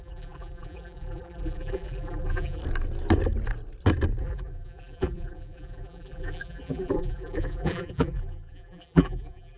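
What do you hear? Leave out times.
Underwater water noise against a camera on a speargun as a freediver swims up toward the surface: gurgling and rushing water in irregular swishing surges.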